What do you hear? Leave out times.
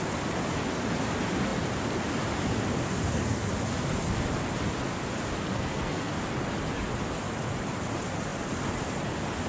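Whitewater rapids rushing steadily, heard close up from a kayak running through the churning water.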